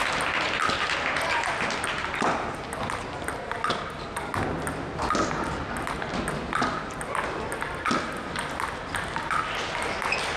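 Table tennis rally: the ball clicking sharply off sandpaper-faced paddles and the table in an irregular run of quick hits and bounces.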